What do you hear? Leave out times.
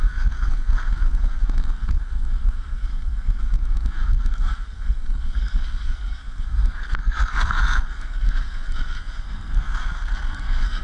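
Wind rumbling and buffeting on the microphone of a camera worn by a skier running downhill, with the hiss and scrape of skis sliding over snow that swells and fades with the turns.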